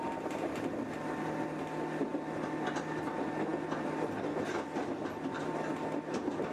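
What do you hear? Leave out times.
Cabin running sound of a JR 103 series electric train (3500 subseries) under way: a steady traction-motor hum and whine over wheel and track noise, with the click of rail joints.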